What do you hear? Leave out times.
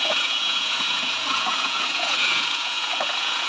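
Electric vegetable and meat chopper running steadily with a motor hum as it cuts onions.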